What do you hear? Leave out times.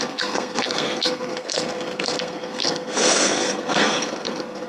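Close-miked chewing and biting of fried tapioca balls: many small wet mouth clicks and crunches.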